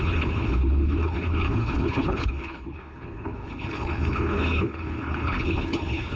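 Off-road rig's engine running under load on a rocky hill climb, with rock scraping and grinding against the vehicle and two sharp knocks, about two and four and a half seconds in.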